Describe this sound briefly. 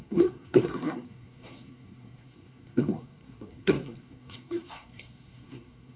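Wooden spatula stirring a thick coconut-milk stew in a metal pan: wet sloshing and scraping strokes at irregular intervals, about half a dozen, over a steady low hum.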